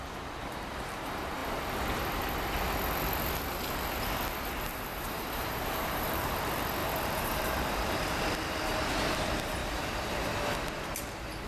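Steady road-traffic noise, a low hum without distinct events, with a couple of faint clicks near the end.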